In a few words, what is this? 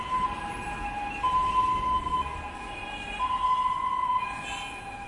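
siren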